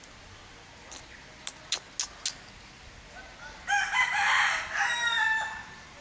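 A rooster crowing once, a call of about two seconds starting about three and a half seconds in. Earlier, four sharp clicks come in quick succession.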